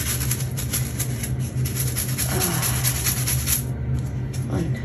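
Stiff-bristled plastic scrub brush scrubbing a plastic bath toy in quick rubbing strokes, stopping shortly before the end, over a steady low hum.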